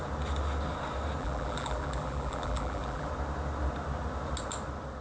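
A few sharp computer mouse clicks, some in quick pairs, over a steady low electrical hum.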